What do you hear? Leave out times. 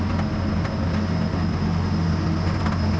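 Heavy diesel engine of a multi-axle girder transporter running steadily as it carries a precast concrete box girder.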